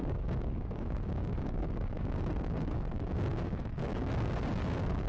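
Strong wind buffeting the microphone: a loud, steady rumble with no other clear sound above it.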